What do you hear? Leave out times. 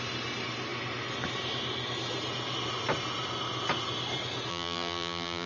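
Steady airy hiss of air flow in a NICU incubator.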